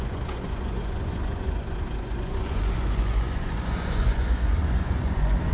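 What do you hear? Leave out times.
Wind buffeting a GoPro's microphone on a moving bicycle, over steady city traffic noise, with a couple of sharp clicks.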